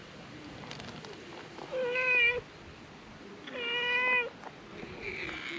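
Stray cats meowing: two clear, drawn-out meows about a second and a half apart, the second from a ginger tabby, then a fainter, rougher meow near the end.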